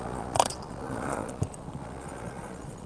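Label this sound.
squeeze bottle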